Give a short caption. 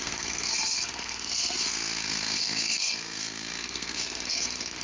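Victa 160cc two-stroke engine of a Tilt-A-Cut lawn edger running at working speed while its vertical blade cuts a turf edge. The engine note sags and picks back up several times as the blade bites into the soil.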